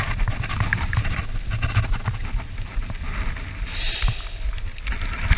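Wind rumbling on the camera's microphone, with scattered small knocks and rustles of handling.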